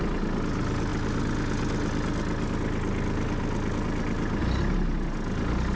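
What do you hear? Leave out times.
Kubota compact tractor's diesel engine idling steadily.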